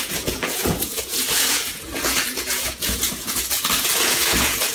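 Clear plastic wrap on a boxed tripod crinkling and tearing as it is pulled off by hand, in irregular crackly rustles with a few dull knocks from the box being handled.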